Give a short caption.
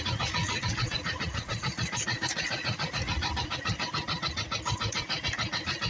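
Small outrigger boat's engine running steadily, with a fast, even chugging.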